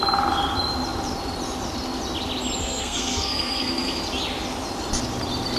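Several songbirds singing, with overlapping high chirps and trills, over a steady low background noise.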